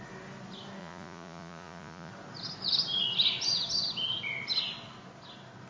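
A songbird singing: a rapid burst of high chirps and downward-slurred whistles in the middle, with single short chirps a little before and after, over a faint steady low hum.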